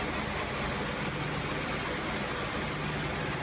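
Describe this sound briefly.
WWII bomber's radial piston engines droning steadily in cruising flight, with a loud rush of wind, heard from inside the glazed nose.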